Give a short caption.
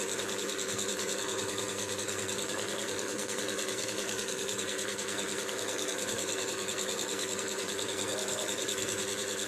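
A steady mechanical hum with several fixed tones, unchanging throughout.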